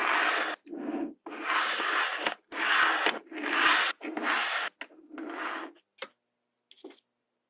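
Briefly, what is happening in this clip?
A clear plastic card scraping through a block of small magnetic balls in about half a dozen rough strokes, splitting off a row.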